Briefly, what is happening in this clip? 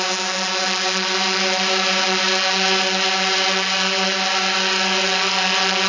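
The DJI S1000 octocopter's eight electric motors and propellers running steadily in flight, heard close up from the camera slung beneath it: a continuous whine of many stacked tones over a hiss.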